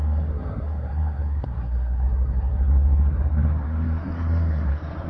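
Low, steady rumble of a running engine or motor, wavering slightly in pitch, with a single faint click about one and a half seconds in.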